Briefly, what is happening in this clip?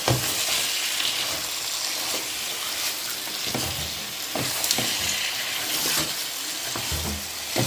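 Chopped vegetables and tomatoes sizzling as they fry in a metal pot, stirred with a wooden spoon that scrapes and knocks against the pot now and then.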